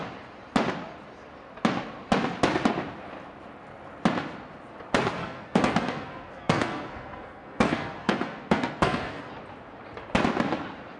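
Aerial fireworks shells bursting overhead: an irregular series of sharp bangs, roughly one or two a second, each trailing off in a short echoing rumble.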